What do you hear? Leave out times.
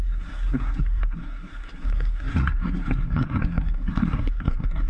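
Off-road PGO buggy's engine running while it drives over rough grass and a dirt trail, with frequent knocks and jolts from the bumpy ground.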